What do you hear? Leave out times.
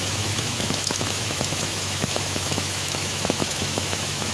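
Heavy, steady rain pouring onto a flooded field, with drops striking the umbrella fabric just overhead as a dense scatter of small ticks.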